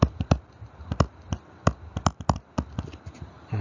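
Stylus tip clicking and tapping on a tablet screen while a word is handwritten: about a dozen short, irregular clicks.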